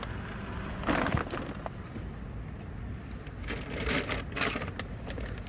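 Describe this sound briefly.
Grocery bags being loaded from a shopping cart into a vehicle's cargo area: several thumps and rustles as bags are set down on the rubber cargo mat, over a steady low vehicle hum.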